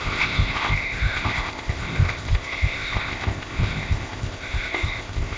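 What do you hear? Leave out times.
Low, uneven wind rumble buffeting the GoPro's microphone.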